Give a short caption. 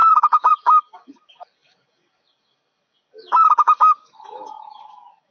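Zebra dove (perkutut, Geopelia striata) singing.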